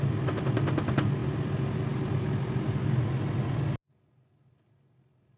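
Pork, chicken and vegetables sizzling in a pan as they are stirred, before any water is added, over a steady low hum. A quick rattle of spatula clicks against the pan comes about half a second in. The sound cuts off suddenly about three and a half seconds in.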